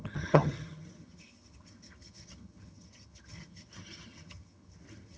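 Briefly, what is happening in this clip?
Small metal brake caliper hardware knocking and clicking against the bench and rag.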